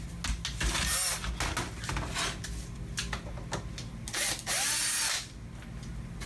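Cordless power screwdriver run in short spells to back out screws, the longer and louder spell about four and a half seconds in, with clicks and knocks of handling on the metal bench.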